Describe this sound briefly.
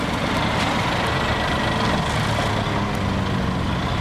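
Wirtgen W2000 cold milling machine and heavy diesel engines running steadily under a loud, dense rush of noise as milled asphalt pours off the conveyor into a semitrailer tipper body.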